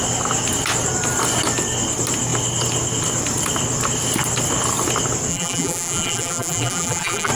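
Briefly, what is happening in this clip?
Steady night insect chirring, crickets in a high continuous buzz with a pulsing lower trill, and scattered light clicks and knocks from fish being handled in a wire-mesh crate.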